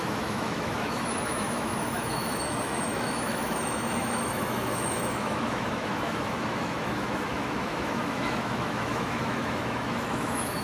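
Steady rumble and hiss of a moving vehicle running at an even pace, with a low hum held underneath.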